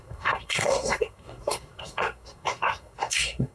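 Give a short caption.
Close-miked chewing and biting of tteokbokki rice cakes in sauce: a steady run of wet mouth clicks and smacks, with a few longer wet mouth sounds in between.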